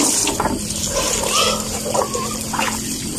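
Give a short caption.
Water from a garden hose spraying and splashing over a person bathing, a steady hiss with scattered splashes.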